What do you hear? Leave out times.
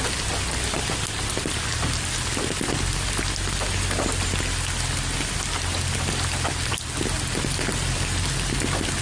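Steady rain falling, with many single drops ticking out close by over an even hiss and a low steady rumble underneath.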